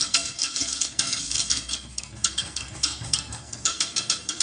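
Wire whisk beating creamy soup in a stainless steel saucepan: quick, repeated clinking and scraping of the wires against the pot.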